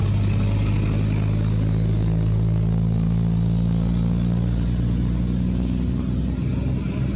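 An engine running steadily at low speed: a low hum whose pitch drifts slightly, with a steady high hiss above it.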